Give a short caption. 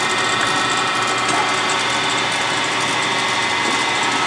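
Sharp 8"x20" automatic cylindrical grinder running a traverse cycle: a steady machine whine of several held tones over a motor hum.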